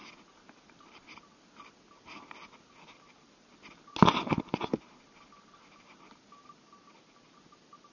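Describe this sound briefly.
Footsteps and dry bracken and branches rustling and crunching as a hunter pushes through undergrowth.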